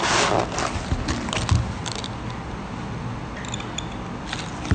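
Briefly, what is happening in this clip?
Handling noise from a sneaker being squeezed and turned in the hand: rustling and scraping of fabric with a few dull knocks.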